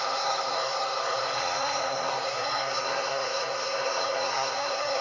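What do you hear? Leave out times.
Homemade mini table saw running steadily, its 24 V DC 775 motor driving a 60 mm circular blade through a timing belt while the blade cuts through thin sheet material.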